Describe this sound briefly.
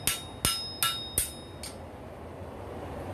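Blacksmith's hand hammer striking hot rail-spike steel held in tongs on an anvil, each blow ringing. A few scattered blows.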